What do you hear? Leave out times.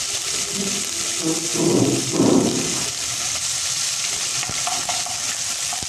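Garlic and ginger paste sizzling steadily as it fries in hot oil in a nonstick kadhai, stirred with a wooden spatula.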